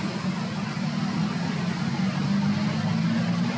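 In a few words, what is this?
traffic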